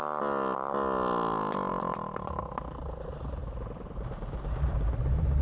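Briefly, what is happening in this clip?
Small motorcycle with a homemade bamboo exhaust accelerating away, its engine pitch climbing steadily through a gear.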